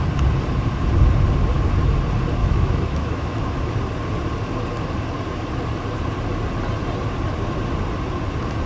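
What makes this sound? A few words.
wind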